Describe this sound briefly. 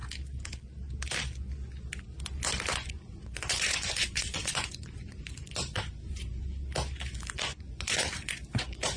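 Crunchy-shell slime balls squeezed between the fingers, the hardened coating cracking and crinkling in quick clusters of crackles and clicks.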